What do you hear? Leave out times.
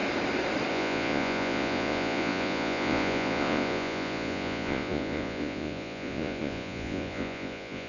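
Metro train heard from inside the car running through a tunnel: a steady rumble and rail noise with a thin wheel squeal and a few clicks over rail joints.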